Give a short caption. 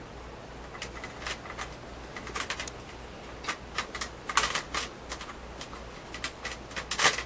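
Irregular light clicks and taps of construction-toy pieces being handled and pushed together, coming in small clusters.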